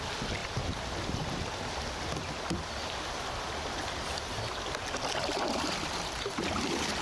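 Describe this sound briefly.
Shallow creek water rushing over rocky rapids around a kayak, a steady loud hiss.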